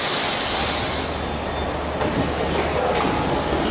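Car assembly-line machinery noise: a sudden hiss that fades over about a second and a half, over a steady low hum, with a few clanks in the second half.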